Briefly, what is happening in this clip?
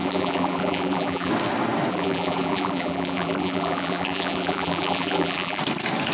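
Battered fish pieces deep-frying in a pan of hot oil.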